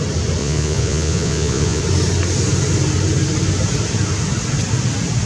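Steady low rumbling outdoor noise with an even hiss above it, unbroken and without any clear animal call.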